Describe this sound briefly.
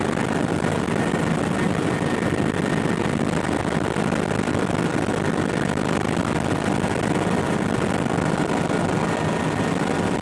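Helicopter cabin noise in flight: a steady din of the rotor and engine, with a faint steady high whine over it.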